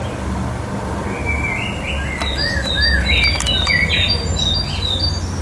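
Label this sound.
songbird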